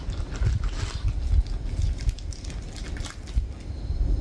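Plastic chocolate wrappers crinkling and rustling as a handful of small wrapped chocolates and their packet are handled, in irregular crackles with low bumps of handling.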